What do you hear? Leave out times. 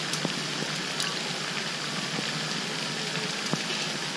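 Steady, even outdoor background hiss, with a few faint clicks.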